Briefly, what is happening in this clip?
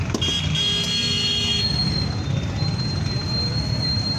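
Street traffic rumbling.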